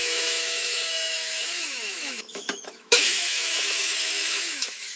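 Circular saw running along an aluminium guide rail, trimming pallet boards: two runs of about two seconds each, each starting abruptly and ending as the blade spins down with a falling whine. A few clicks sound between the cuts.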